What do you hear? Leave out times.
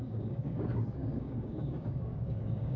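Running noise of a 415 series electric multiple unit, heard from inside its driving cab while the train cruises: a steady low rumble of wheels on rails.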